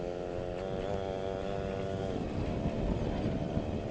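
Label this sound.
motor scooter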